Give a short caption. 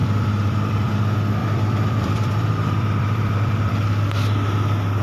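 A vehicle's engine running steadily while driving along a road, heard from inside the vehicle as a constant low drone with a fainter steady whine above it.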